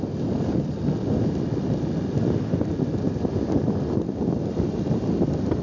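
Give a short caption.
Motorcycle on the move at steady road speed: engine running under a heavy rush of wind over the microphone.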